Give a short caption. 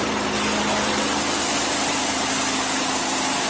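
Diesel engine of a portable band sawmill running steadily while the band blade cuts along a log, with a dense hiss of cutting over the engine tone.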